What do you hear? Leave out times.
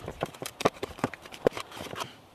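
Roasted acorns cracking and crunching under a hand-held rock pestle in a metal pan as they are ground into meal for flour.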